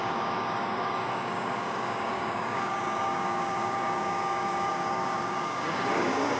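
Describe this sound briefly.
A 1950s metal shaper running, its ram working the cutter through an aluminum coupler to cut internal splines.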